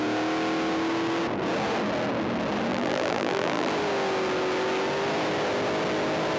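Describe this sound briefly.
Stadium Super Truck race engine heard from inside the cab, running hard under full throttle.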